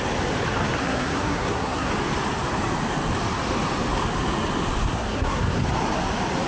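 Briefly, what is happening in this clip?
Steady rushing outdoor ambience of wind and falling water.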